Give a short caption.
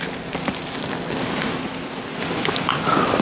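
A French macaron bitten and chewed close to the microphone.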